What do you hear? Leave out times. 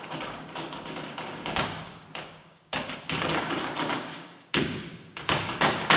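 Flamenco zapateado: a dancer's shoes striking the stage floor in fast, dense heel-and-toe strokes.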